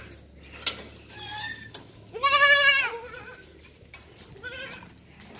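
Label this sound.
goat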